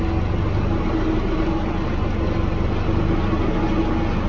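Subaru Impreza 2.5 L flat-four engine and drivetrain running in third gear at idle with the wheels off the ground, a steady even mechanical noise with a faint steady tone. The owner puts the noise down to the transmission rear bearing, where the driveshaft enters the transmission.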